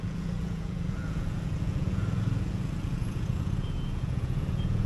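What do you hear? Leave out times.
Scooter-type motorcycle engine running while riding through city traffic.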